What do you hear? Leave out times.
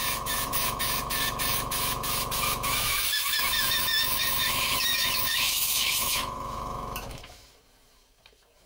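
Airbrush spraying paint: a steady hiss of air over a steady motor hum.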